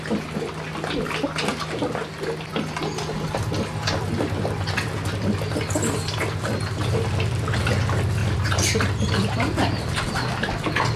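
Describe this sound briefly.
Several puppies eating together from one bowl: many quick, wet lapping and chewing clicks.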